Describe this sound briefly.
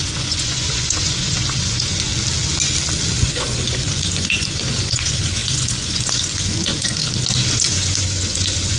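Egg-coated bread pakoras frying in hot oil in a pan.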